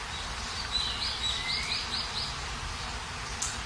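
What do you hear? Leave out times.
Steady hiss of rain.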